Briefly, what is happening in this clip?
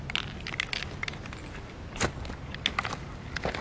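Footsteps crunching on dry leaves and grass, faint and irregular, with scattered crackles.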